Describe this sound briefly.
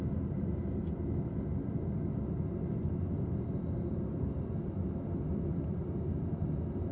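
Steady running noise inside a double-decker Green car of a JR East Tokaido Line local train travelling between stations: a continuous low rumble of the wheels on the rails that holds even throughout.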